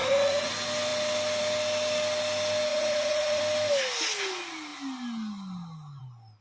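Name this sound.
balloon pump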